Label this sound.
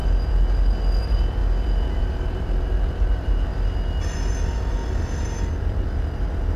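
freight train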